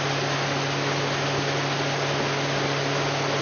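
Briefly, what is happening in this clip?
Tow boat's engine running at a steady cruising speed, an unchanging drone over a constant rushing noise.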